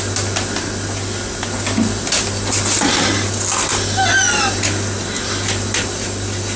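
Kittens playing on a scratching post: scattered light scratches and clicks of claws and paws, with one short kitten meow about four seconds in.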